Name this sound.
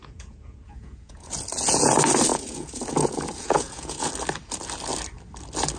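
plastic bag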